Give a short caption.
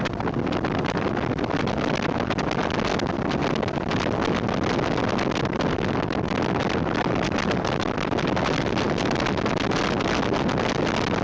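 Jeep CJ7 driving on a paved road, heard from a microphone mounted outside by the front wheel: wind buffeting the microphone mixed with tyre and road noise.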